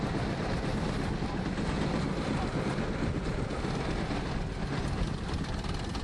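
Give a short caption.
Super 8er Bahn roller coaster cars running along the steel track with a steady low rumble as the train climbs the lift hill and sets off.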